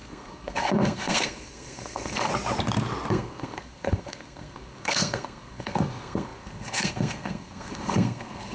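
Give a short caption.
A cardboard retail box being handled and opened by hand, with scattered rustles and taps of card.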